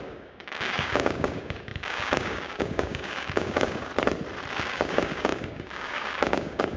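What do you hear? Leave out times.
Fireworks display: a rapid, continuous barrage of sharp bangs and pops.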